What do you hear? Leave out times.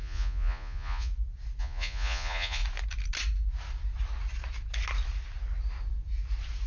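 Gloved hands handling an unloaded fifth-generation Glock 19 pistol: soft rubbing swishes between sharp metallic clicks of its parts.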